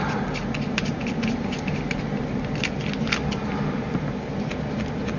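Precision screwdriver backing out the small steel screw that retains the plug of a brass padlock: faint, irregular little clicks and scrapes of the bit and screw.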